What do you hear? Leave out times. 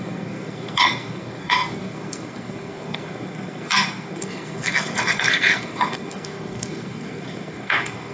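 Kitchen knife cutting smoked salmon against a cutting board, with metal chopsticks: a few single short knocks.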